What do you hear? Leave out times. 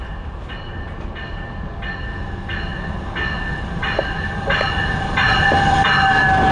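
An Amtrak passenger train passes close by a station platform.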